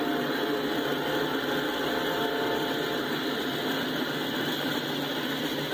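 Freight cars rolling past: a steady, loud rumble of steel wheels on the rails.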